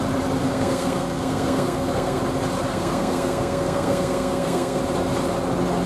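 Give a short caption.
Zetor 8011 tractor's diesel engine running steadily under load, heard from inside the cab, together with an SKPU 220 forage harvester chopping maize and blowing it into a trailer.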